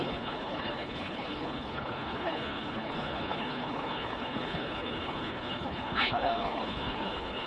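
Steady outdoor city background noise, a mix of distant traffic and people. A short burst of a voice comes a little over five and a half seconds in.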